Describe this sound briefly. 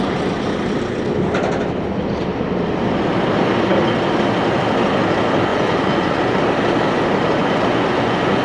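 Idling semi-truck diesel engine running steadily.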